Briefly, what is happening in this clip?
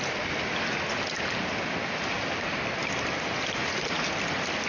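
Steady rushing of a wide, fast-flowing river current, with a few faint brief clicks here and there.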